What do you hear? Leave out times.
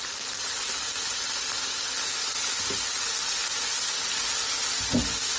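Somen noodles and shredded vegetables sizzling steadily as they are stir-fried in a nonstick frying pan.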